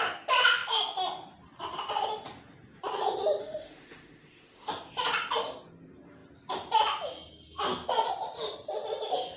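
A toddler laughing in about six separate bursts of a second or so each, with short quiet gaps between them.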